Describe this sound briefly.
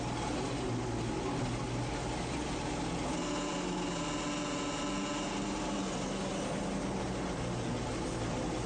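Engine of a loader tractor running steadily, heard close from the operator's seat.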